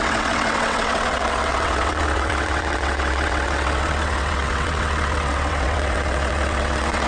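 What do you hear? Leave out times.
Toyota 1HD 4.2-litre straight-six diesel engine idling steadily, heard through the open engine hatch.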